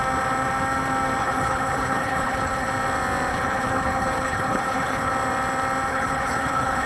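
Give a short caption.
Walkera Scout X4 quadcopter's electric motors and propellers heard from its on-board camera: a steady whine of several tones over rushing wind and vibration noise.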